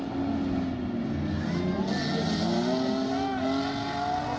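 Off-road 4x4 race vehicles' engines revving on a dirt hill climb, the pitch rising and falling. A burst of hiss comes about one and a half seconds in.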